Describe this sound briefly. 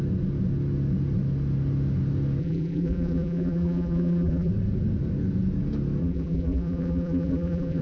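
Mazda RX-7's rotary engine being driven hard.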